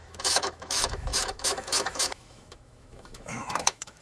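A 15 mm ratcheting wrench clicking as it tightens the bolt on the upper engine mount. A quick run of clicks fills the first two seconds or so, and a few more come near the end.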